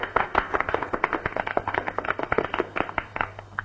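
Audience applauding, with many hands clapping at once; the applause thins out and dies away shortly before the end.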